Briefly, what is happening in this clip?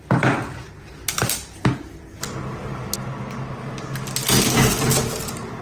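Metal baking trays and an oven being handled: a few sharp knocks.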